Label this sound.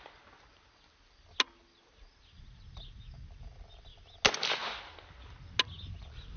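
rifle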